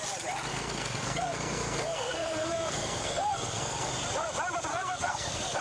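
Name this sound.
motorbike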